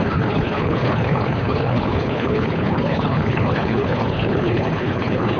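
Fish curry simmering in a wok, the yoghurt gravy bubbling and crackling with a steady hiss. It cuts off abruptly near the end.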